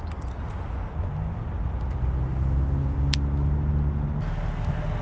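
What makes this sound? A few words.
trunk latch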